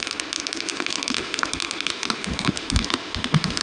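Plastic acetate sheet being peeled off the top of a jataí stingless-bee honey super, crinkling and crackling in a rapid run of small clicks as it pulls free from the sticky propolis and honey.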